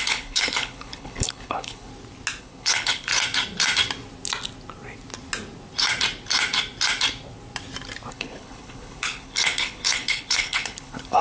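Close-up ASMR trigger sounds: quick crisp clicks and crunches in about five short bursts with pauses between. They are the test sounds of a left-or-right hearing check.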